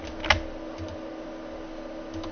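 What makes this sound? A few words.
computer keyboard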